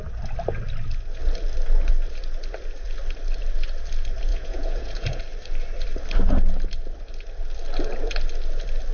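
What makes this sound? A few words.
speargun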